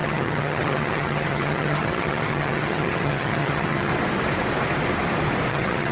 cascade du Sierroz, Aix-les-Bains, France - Passe à poissons
Avec la sécheresse le Sierroz est au plus bas et tout le flux d'eau passe uniquement par la passe à poissons aménagée à cet endroit près du pont du Bd Garibaldi. Quelques sons graves surnagent au dessus du bruit de l'eau, avion circulation automobile proche.